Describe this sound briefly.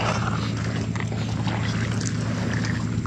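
Irregular sloshing of shallow water as a person wades across a flooded mudflat, over a steady low hum.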